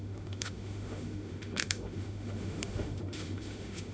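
Scattered soft clicks and crackles from handling a thin plastic cup and book pages, over a steady low hum.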